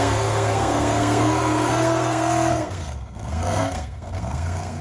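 Big-tyred mud truck engine running with a steady drone, easing off about three seconds in, then rising briefly once more before fading.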